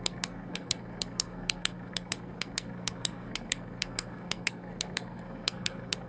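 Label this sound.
flashlight switch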